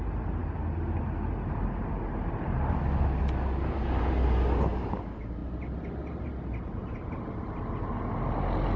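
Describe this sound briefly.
Street traffic: cars driving past one after another, each swelling up and fading away as it goes by.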